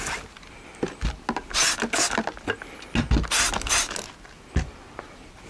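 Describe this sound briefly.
Handling and cleaning of a Dyson V10 Animal stick vacuum's parts: a sharp knock, a run of fine rapid scratches, two scratchy scrubbing bursts and a couple more sharp knocks.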